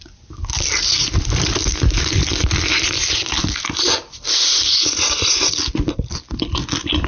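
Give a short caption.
Close-miked crunching and chewing of spicy glazed fried chicken, the crisp batter crackling loudly with each bite.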